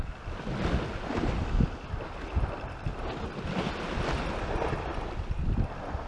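Wind buffeting the microphone in uneven gusts, over the wash of sea waves against a concrete sea wall.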